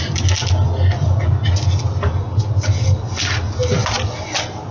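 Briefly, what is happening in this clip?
LED hula hoops handled and spun.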